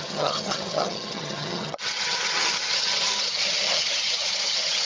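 Masala paste and fried onion sizzling in hot oil in a non-stick pan, stirred with a spatula. The paste is being fried until the oil separates from it. The sizzle becomes an even, steady hiss after about two seconds.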